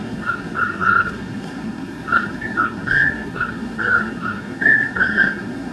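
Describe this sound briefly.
A caged pet bird whistling: short, clear notes in about six brief phrases of two to four notes each, with short pauses between them.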